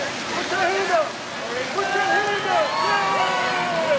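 Riders on a swinging gondola thrill ride screaming together, many overlapping rising and falling yells, over the steady splash of water fountains.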